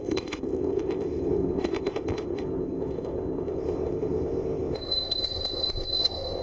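Bicycle rolling downhill with a steady rush of wind and tyre noise on the microphone. Two short runs of light clicks come early on. About five seconds in, the bicycle bell is rung in a rapid string of strikes, and its high ring hangs on briefly.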